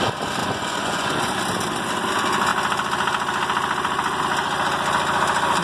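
Horizontal single-cylinder Chinese diesel engine running steadily on its first test run after being mounted on a lawn tractor frame, a little louder in the second half.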